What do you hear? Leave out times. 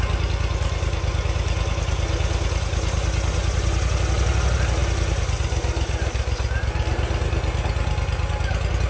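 Engine of a portable bandsaw sawmill running steadily.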